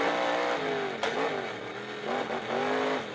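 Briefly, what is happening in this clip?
Superstock race car's V8 engine heard from inside the cockpit, running hard and rising and falling in pitch as the driver accelerates and lifts around the dirt oval.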